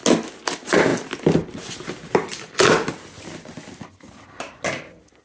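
Packing tape and cardboard flaps of a shipping box being slit open with a folding knife and pulled apart. There are a series of short tearing and scraping rips, the loudest about a half and two and a half seconds in, and the sounds stop about four and a half seconds in.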